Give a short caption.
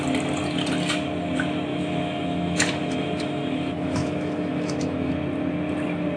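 Water being wrung by hand out of soaked, shredded banana stem, dripping and splashing into a steel bowl, with a few light taps, over a steady hum.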